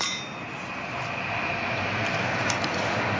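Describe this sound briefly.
Small metal clicks and knocks as stove parts are handled.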